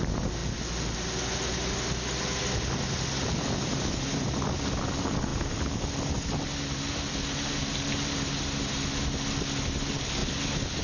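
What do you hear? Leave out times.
GMC CCKW 6x6 army truck's engine running under way, heard from the cab, with its note shifting a few times as the speed changes. Wind noise on the microphone throughout.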